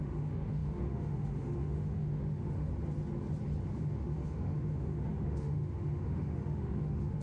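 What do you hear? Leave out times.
Cabin noise aboard a Boeing 737 MAX 8 taxiing: its CFM LEAP-1B turbofan engines running at taxi power, a steady low hum with a few held tones and no change in level.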